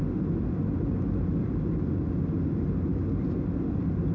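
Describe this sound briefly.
Cabin noise of a Boeing 737-800 with CFM56 engines during its final approach and landing: a steady, deep rumble of engines and airflow, with a couple of faint clicks.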